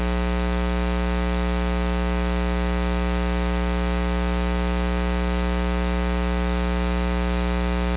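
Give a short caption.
Steady electrical mains hum: a low, even buzz with a ladder of higher overtones and a faint hiss, unchanging in pitch and level.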